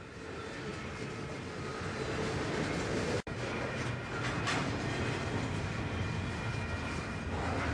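Double-stack intermodal freight train rolling past close by, its steel wheels clicking and rattling over the rail, growing louder. The audio drops out for an instant about three and a half seconds in.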